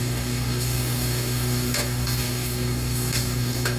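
Goat meat frying in oil in a pressure cooker while it is stirred, the metal spoon clicking against the pot a few times, the clearest about two seconds in and again past three seconds. The meat is being browned so its water dries off. A steady low hum runs underneath.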